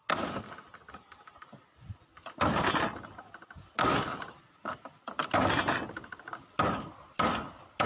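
Hammer blows on wooden shuttering planks: about a dozen sharp wooden knocks, irregular at first and then coming steadily about twice a second near the end.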